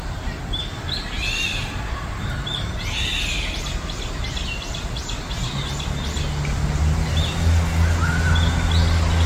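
Wild songbirds chirping and calling, with short high chirps and a quick run of repeated notes in the first half and a lower call near the end. Under them, a low rumble grows louder in the second half.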